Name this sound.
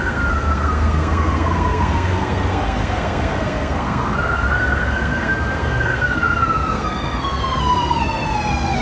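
police siren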